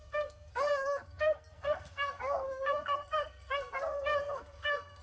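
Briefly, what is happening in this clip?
Beagles baying on a rabbit's trail.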